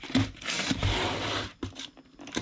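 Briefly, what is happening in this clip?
Plastic shrink wrap on a cardboard box being slit with a folding knife and torn away, crinkling and tearing with sharp clicks.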